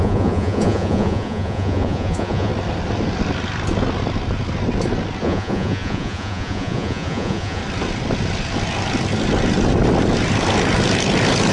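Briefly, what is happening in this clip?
Percival Pembroke's twin Alvis Leonides nine-cylinder radial engines at take-off power on the take-off run.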